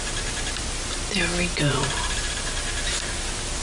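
A woman's soft murmured vocal sounds: two short, wordless utterances that fall in pitch, about one and a half seconds in. Around them is faint room tone with a thin steady high tone.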